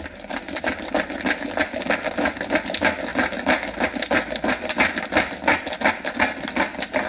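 Marbles rattling inside a jar of thinned matte medium as it is shaken to mix it: a rapid, even clatter of several knocks a second that stops just before the end.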